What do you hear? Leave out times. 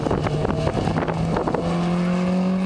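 Rally car engine approaching.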